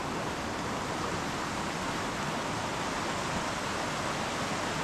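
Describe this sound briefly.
Rushing water of a river in full spate, a steady, loud rush.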